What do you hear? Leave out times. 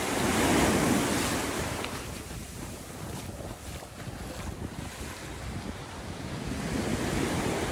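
Small sea waves breaking and washing up a sandy beach.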